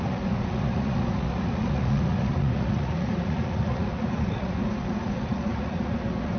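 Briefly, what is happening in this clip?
Sapporo streetcar sasara broom car running along the track, its spinning bamboo broom rotor sweeping snow off the rails in a steady whirring, brushing noise.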